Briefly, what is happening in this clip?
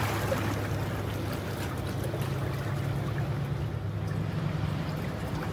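Harbour ambience: a low droning hum from a ship's engine under steady wind noise on the microphone and water.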